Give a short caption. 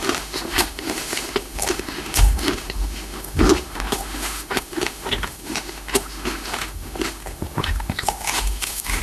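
Close-miked chewing of crispy fried food.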